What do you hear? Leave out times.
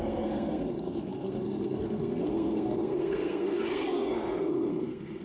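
Traxxas TRX-4 High Trail RC crawler's electric motor and geared drivetrain whining under load as it climbs over logs. The pitch rises and falls repeatedly with the throttle.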